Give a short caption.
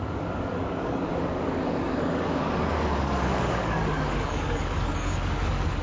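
Mercedes-Benz W123 saloon driving slowly along the street, engine and tyre noise growing gradually louder as it comes closer.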